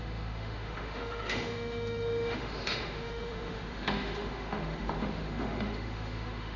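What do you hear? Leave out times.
Komatsu hydraulic excavator's diesel engine running steadily.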